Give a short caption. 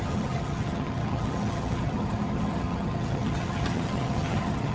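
Onboard sound of a Scania N94UB Omnicity single-decker bus under way: its diesel engine running steadily through the automatic gearbox.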